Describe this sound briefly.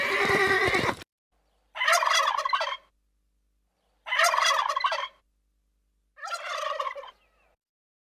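A run of farm-animal calls.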